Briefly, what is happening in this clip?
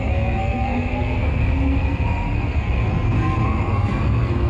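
Inside a Toei 5500 series subway car.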